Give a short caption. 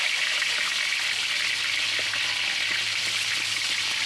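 Fish frying in hot oil in a steel wok: a steady sizzle with fine crackling.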